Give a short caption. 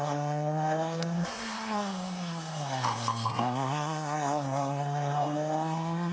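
Small hatchback rally cars running hard through a junction one after another, their engines revving up, dropping with throttle lifts and gear changes, and climbing again as they pull away.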